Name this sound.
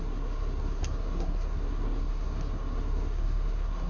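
fire truck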